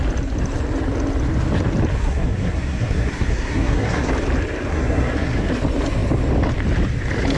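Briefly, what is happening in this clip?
Wind buffeting a handlebar-mounted camera's microphone and mountain-bike tyres rolling over a dirt trail at speed, with the bike clattering over bumps.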